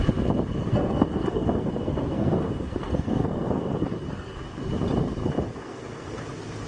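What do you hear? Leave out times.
Rushing of a swollen, muddy river in flood, mixed with wind buffeting the microphone.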